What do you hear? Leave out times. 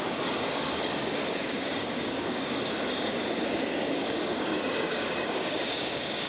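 Double-stack intermodal freight train rolling through a grade crossing: a steady rumble and clatter of wheels on the rails.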